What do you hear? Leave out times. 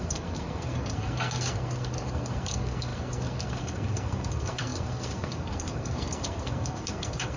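A metal spoon clinking and scraping in a large stainless steel tray of curry, in scattered light clicks that bunch together late on, over a low steady hum.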